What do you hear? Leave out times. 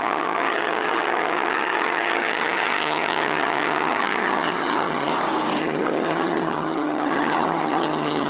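Several race trucks' engines running hard in a pack around an oval track. Their pitch rises and falls again and again as the trucks accelerate and lift through the turns, with several engine notes overlapping at once.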